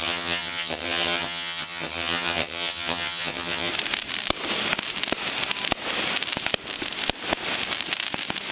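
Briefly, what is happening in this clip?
Fireworks going off: dense, continuous crackling with many sharp bangs and pops at irregular intervals.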